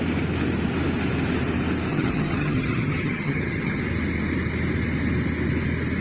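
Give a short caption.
Steady, unbroken low engine drone, like a heavy vehicle running, with no change in pace.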